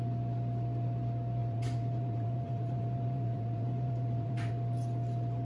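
Steady low machine hum of kitchen equipment with a thin steady tone above it. Two faint light clicks come about one and a half and four and a half seconds in.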